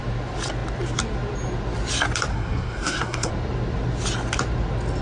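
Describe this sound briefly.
Magic: The Gathering trading cards being flipped through one at a time in the hands.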